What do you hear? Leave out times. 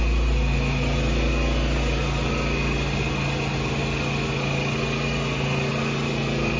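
A running engine's steady low hum with a deep rumble underneath.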